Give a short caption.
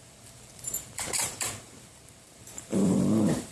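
Small dogs play-wrestling: light scuffling and clicks.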